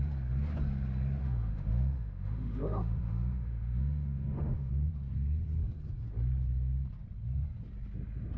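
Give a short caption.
Small 4x4's engine revving up and dropping back again and again as it crawls over steep dirt mounds and ruts under load.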